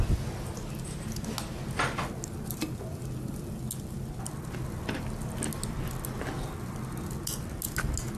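Wooden chopsticks clicking and scraping against a porcelain bowl, a dozen or so light irregular clicks, over a steady low hum.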